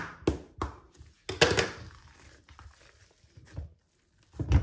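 Knife cutting through risen dough and knocking against a stainless steel bowl: a run of quick sharp strikes, about two and a half a second, then a louder scraping stroke about one and a half seconds in. Quieter handling follows, and a dull thud comes near the end.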